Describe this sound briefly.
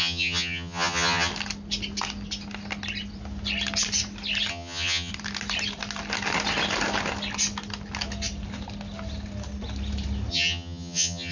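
Hands crinkling and rustling a foil candy wrapper and a plastic candy tube, in irregular bursts of crackle, over a steady low hum.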